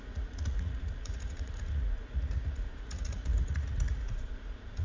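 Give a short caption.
Computer keyboard typing: irregular keystrokes entering a line of code, over a low background rumble.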